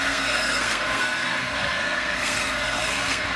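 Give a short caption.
Electric band saw running, its blade cutting through a frozen grouper into steaks: a steady, continuous sawing noise.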